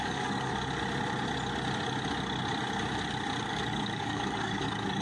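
Swaraj 744 tractor's diesel engine running steadily while it drives a straw reaper chopping wheat stubble into straw, with the reaper's machinery running alongside.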